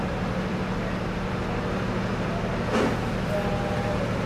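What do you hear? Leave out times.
A steady low motor hum, like an engine running.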